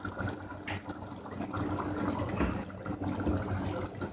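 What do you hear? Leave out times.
A pot of potato-and-mince curry simmering, with faint bubbling and a few soft pops over a steady low hum.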